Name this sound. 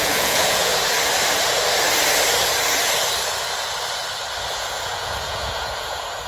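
passenger train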